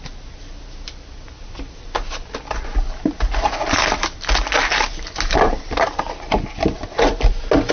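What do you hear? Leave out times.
Cardboard trading-card box torn open by hand, with its foil-wrapped card packs rustling and crinkling as they are pulled out and handled.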